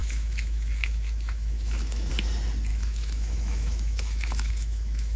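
Scattered faint snaps and crunchy clicks as thin resin support struts are broken off a 3D-printed model car body by gloved fingers, over a steady low hum.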